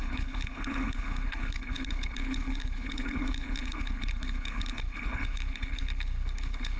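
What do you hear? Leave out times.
Wind buffeting an action camera's microphone on a mountain bike riding fast down a rough dirt-and-gravel lane, over the steady rumble of the tyres, with a few sharp knocks as the bike rattles over bumps.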